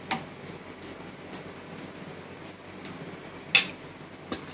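Light, scattered clicks and clinks of a steel spoon touching a stainless steel plate as curd is spooned over vadas, one sharper clink a little over three and a half seconds in.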